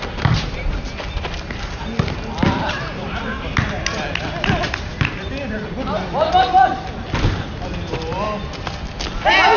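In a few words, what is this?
basketball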